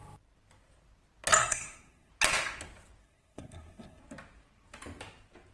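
Old iron latches on an antique wooden suitcase being handled: two sharp metal clicks about a second apart, then lighter ticks and taps as the latches are worked and the wooden lid is lifted.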